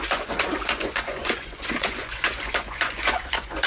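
Short, irregular wet splashing sounds, several a second, from a dog lying in shallow water in a plastic paddling pool.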